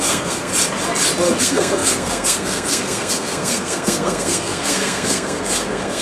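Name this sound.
knife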